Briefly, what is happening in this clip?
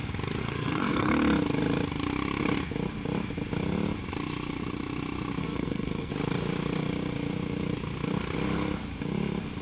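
Dirt bike engine running under changing throttle while riding a rough trail, heard from a helmet camera, with clatter and scraping of the bike over the ground.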